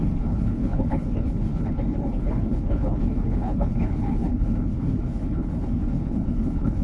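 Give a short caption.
Airliner cabin noise in cruise: a steady low rumble of the engines and airflow.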